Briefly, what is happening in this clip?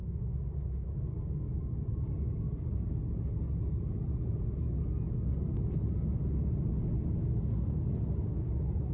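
Airbus A330-300 jet engines spooling up for takeoff, heard inside the cabin.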